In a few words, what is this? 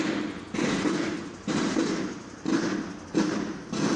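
drums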